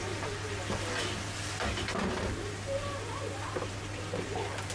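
Mackerel, asparagus and mushrooms sizzling in a non-stick frying pan while a spatula stirs them, with short knocks and scrapes of the spatula against the pan, loudest about two seconds in.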